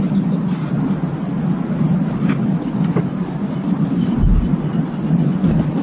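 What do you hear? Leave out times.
Steady high-pitched insect chorus droning without a break.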